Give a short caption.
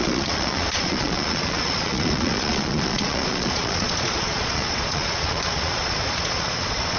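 Mixed night ambience: a steady high trill of crickets over an even hiss of rain.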